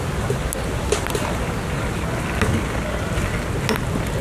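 A metal spoon clicking against a ceramic bowl while scooping and mixing soft steamed food: a handful of short sharp clicks, the loudest near the end.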